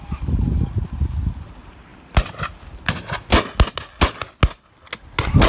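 A rapid volley of about ten shotgun shots, starting about two seconds in, some close and loud, others further off, as birds are shot at overhead. A low rumble comes before the shooting starts.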